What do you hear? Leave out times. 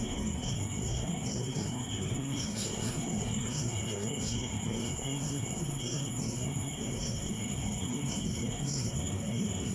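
Night insect chorus of crickets: a steady high-pitched trilling.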